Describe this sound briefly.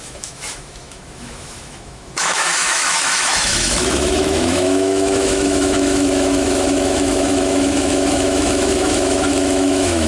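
Light metallic clicks and taps on the carburettor linkage.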